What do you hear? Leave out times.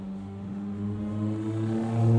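Road traffic going by.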